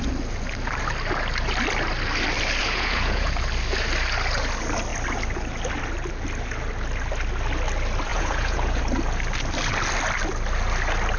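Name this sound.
boat wash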